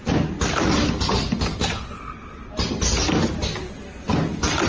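Vertical automatic cartoning machine running, its mechanism clattering and knocking in repeated bursts every second or two.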